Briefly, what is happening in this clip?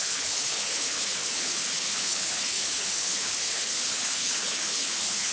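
Static test firing of a 5 kN bi-propellant rocket engine.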